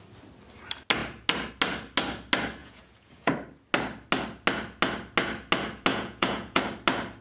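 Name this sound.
hammer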